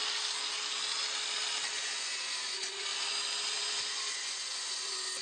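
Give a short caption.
Small handheld electric grinder with a cutting disc running continuously as it cuts through the wire spokes of a bicycle wheel.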